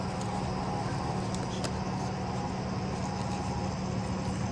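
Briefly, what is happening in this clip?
Steady low mechanical hum with a few faint clicks and creaks as a styrofoam clamshell container is handled and opened.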